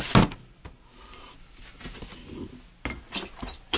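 Hands handling cardboard packaging inside a shipping box: one sharp knock about a third of a second in, then faint scraping and rustling, with a quick run of small taps about three seconds in.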